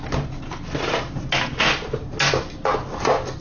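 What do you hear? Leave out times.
Plastic shrink-wrap crinkling and tearing as a sealed hockey card box is unwrapped, with irregular clicks, taps and knocks as the box is handled and opened.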